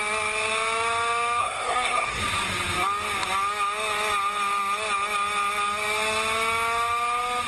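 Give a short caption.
Single-cylinder two-stroke Yamaha KT100 kart engine heard on board at racing speed.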